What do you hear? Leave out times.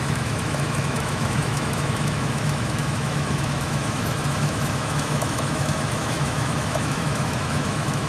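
Steady low mechanical hum with a faint, even whine above it. The sound does not change.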